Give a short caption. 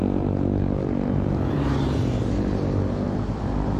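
Busy road traffic close by: engines of cars and larger vehicles running and passing, several engine hums shifting in pitch over a steady road-noise hiss.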